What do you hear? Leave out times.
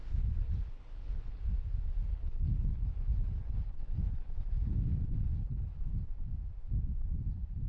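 Gusty wind buffeting the microphone in uneven low rumbles, with the surrounding trees rustling.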